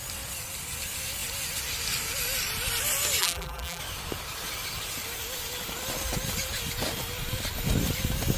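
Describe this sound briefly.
Small electric motor of a 1/24-scale Losi Micro rock crawler running as it drives through snow, a faint thin whine over a hiss.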